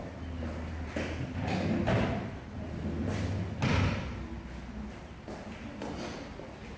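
A few scattered knocks and thumps, the loudest about three and a half seconds in, over a low rumble that fades out about halfway through.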